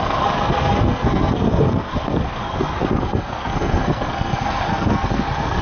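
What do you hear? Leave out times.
The dump truck's Caterpillar L10 six-cylinder diesel engine running.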